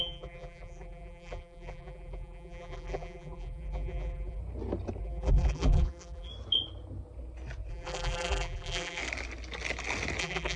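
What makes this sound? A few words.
plastic bag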